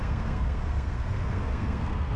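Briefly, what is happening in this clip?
Steady low rumble of wind on a bicycle-mounted microphone. A sedan overtakes close by.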